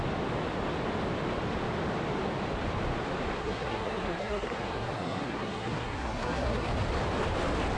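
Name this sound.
surf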